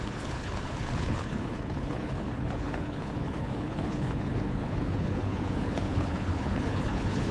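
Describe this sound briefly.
Steady rain falling on a wet city street, an even hiss.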